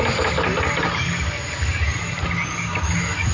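Dog eating from a plastic dish: a quick run of chewing and lapping sounds, about seven a second, that stops about half a second in. After it comes a low, steady rumble.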